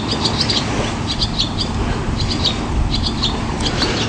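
Small bird chirping repeatedly in short, high twittering notes, over a steady background hiss.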